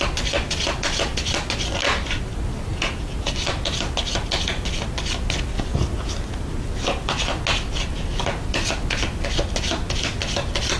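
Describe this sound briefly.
Tarot cards being shuffled.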